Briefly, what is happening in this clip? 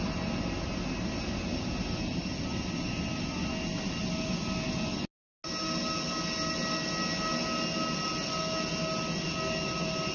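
Steady whine of jet aircraft on an airport apron: two high tones over a constant rushing noise.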